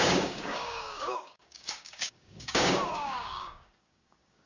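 A person yelling loudly twice, the yells distorted and falling in pitch, about two and a half seconds apart, with two sharp clicks between them.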